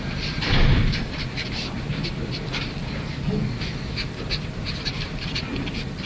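A single loud knock about half a second in, over low room noise with faint scattered taps and scratches.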